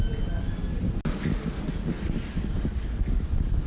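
Low rumble and irregular soft knocks of a handheld camera being carried while walking with bags. The sound briefly cuts out about a second in.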